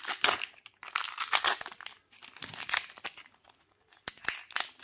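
Foil seal being peeled and torn off a Kinder Joy plastic cup, with crinkling of the foil in several bursts and a few sharp crackles near the end.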